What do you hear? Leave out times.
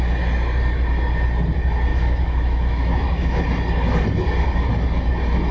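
Cabin sound of a MARTA heavy-rail train car running at speed.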